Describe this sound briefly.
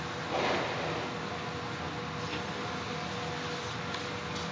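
Steady background hum and rush of a commercial kitchen's running equipment.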